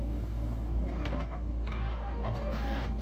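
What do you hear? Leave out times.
Diesel engines of a JCB 3DX backhoe loader and a John Deere 5310 tractor running with a steady low hum while the backhoe digs and loads soil.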